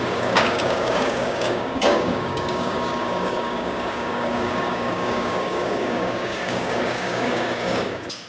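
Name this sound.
wire stripping machine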